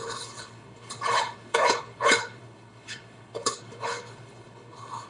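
A serving utensil scraping and knocking against a saucepan as the last of the cooked quinoa is scooped out, in a series of irregular scrapes and clinks.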